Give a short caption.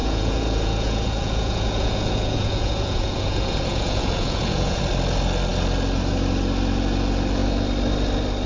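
Motorcycle engine running steadily at road speed, with wind noise from riding.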